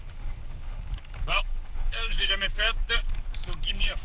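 Mountain bike rolling down a dirt trail with wind rumbling on the camera microphone. About one and a half seconds in, a person's voice calls out briefly, with no words made out, for a second or two.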